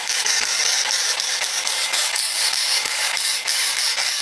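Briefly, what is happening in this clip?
Wire-feed welder arc crackling and sizzling steadily as beads are laid on sheet steel, a dense run of rapid pops over a hiss.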